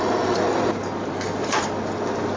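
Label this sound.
kitchen ventilation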